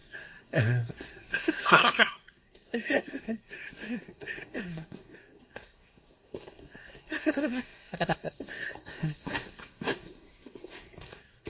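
A puppy making short pitched cries while it plays, among scuffs and taps of a coconut pushed and kicked over bare dirt.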